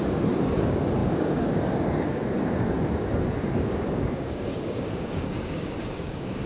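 Sea surf breaking and washing over a rocky, seaweed-covered shore: a steady rushing wash, with wind rumbling on the microphone.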